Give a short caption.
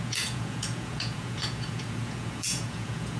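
Metal bottle opener clicking and scraping against the crown cap of a glass beer bottle while it is levered open: a scatter of sharp small clicks.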